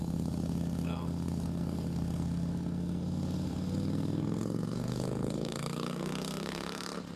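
Motorcycle engine running, its engine speed rising over the last few seconds as it revs up. The sound cuts off abruptly near the end.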